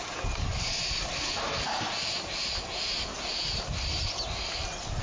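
Insect buzzing in short rhythmic pulses, a little over two a second, over a steady high-pitched insect hiss and a low rumble. A brief louder noise comes about one and a half seconds in.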